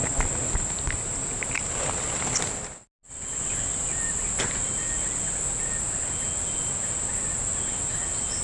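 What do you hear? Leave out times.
Steady high-pitched drone of an insect chorus.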